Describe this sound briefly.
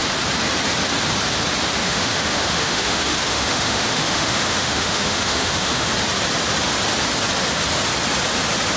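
Glacial meltwater creek rushing through a narrow rock canyon in whitewater rapids.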